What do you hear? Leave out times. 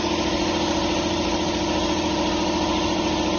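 An engine idling steadily.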